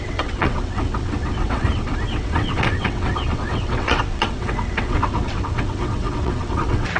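Small carburetor parts and plastic bags being handled on a bench: scattered light clicks and rustles, a brief run of faint rapid squeaks around the middle, and a louder clatter near the end.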